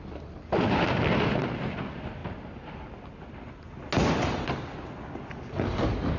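Ship's saluting cannons firing: a boom about half a second in that rumbles on, then a sharper, louder bang about three and a half seconds in, each trailing off in a rolling echo.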